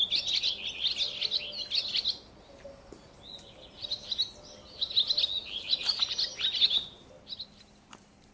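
A small songbird singing: two long runs of quick, high twittering, each a few seconds long, then a short single note.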